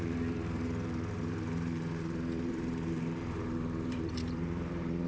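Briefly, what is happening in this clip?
Petrol walk-behind rotary lawn mower running at a steady speed while being pushed over grass, its small single-cylinder engine giving an even hum with a few faint clicks.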